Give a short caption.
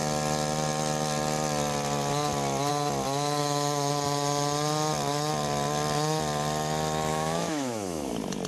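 Pinkway gas chainsaw's small two-stroke engine revving up and dropping back again and again in quick throttle blips. After a brief break it runs steadily at high revs.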